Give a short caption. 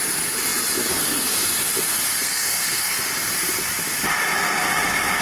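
Steam-hauled train under way, heard from a carriage.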